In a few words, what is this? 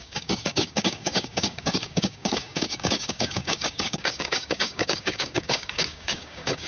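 digging tool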